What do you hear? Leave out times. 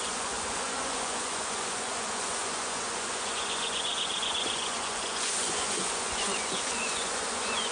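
Honeybee colony humming steadily from an open hive during an inspection, with a few light wooden knocks as frames are lifted out.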